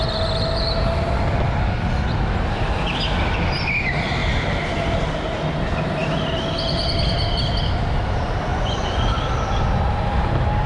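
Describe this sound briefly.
Go-kart at racing speed on a polished concrete floor: the motor's whine climbs and falls as the kart brakes and accelerates through the corners, with tyres squealing in bursts as it slides through the turns over a steady low rumble.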